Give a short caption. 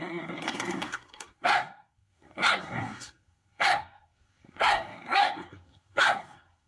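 Wire fox terrier barking at a wooden pull-along toy dog.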